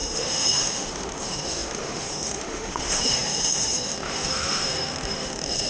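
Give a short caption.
Spinning reel being cranked to retrieve line, its gears whirring and clicking, over the steady rush of the river.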